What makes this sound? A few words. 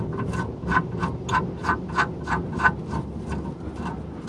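ratchet wrench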